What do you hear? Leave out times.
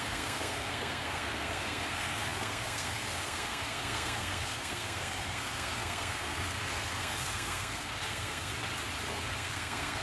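Meat sizzling steadily in hot oil in a large kazan as it browns for plov, stirred now and then with a long metal skimmer. A low steady hum runs underneath.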